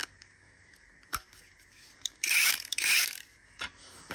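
Handling of a socket and impact wrench on a bolt in a bench vise: a few sharp metal clicks, and two short scraping rattles about halfway through as the socket is worked onto the bolt head.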